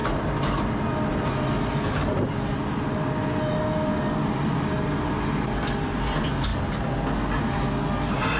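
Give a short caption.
ASV RT-40 compact track loader's diesel engine running steadily under load, heard from inside the cab, with knocks and clatter as its bucket pries up and pushes broken concrete slabs.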